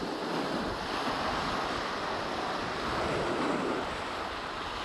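Sea waves surging and breaking against the shore rocks, a steady rushing wash, with wind buffeting the microphone.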